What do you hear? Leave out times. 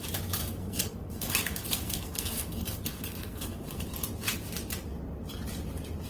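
Aluminium foil crinkling and crackling in short, irregular rustles as it is pressed and folded by hand around a shot glass.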